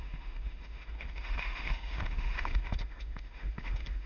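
Mountain bike descending a rough dirt singletrack, heard from an on-board camera: a steady low rumble of wind and vibration on the microphone, with frequent knocks and rattles as the bike jolts over bumps and roots, busiest in the middle.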